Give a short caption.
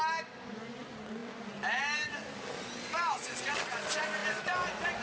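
Rallycross race cars running on the circuit, their engines repeatedly revving up and dropping back as they accelerate and brake through the corners.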